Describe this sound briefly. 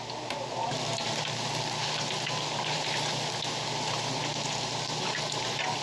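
A metal knife scrapes and taps against a plastic cutting board in many short clicks as fish paste is spread around sausages.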